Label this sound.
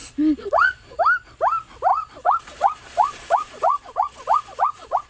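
animal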